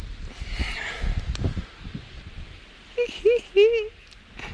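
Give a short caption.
Wind buffeting a handheld camera's microphone, with handling knocks and faint voice sounds.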